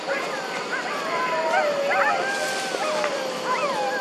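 Several macaques calling over one another: wavering, gliding coos and squeals, some held for about a second. A steady high hiss comes in about halfway through.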